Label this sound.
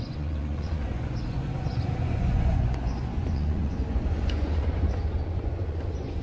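bird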